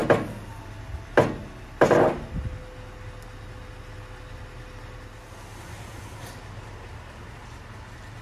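Heavy knocks: a quick double knock, then two more about a second apart, over a steady low rumble.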